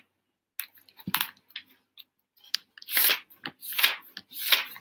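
Rummaging on a desk: paper being handled, with a few small clicks, then from about three seconds in a run of scratchy rustles about two-thirds of a second apart.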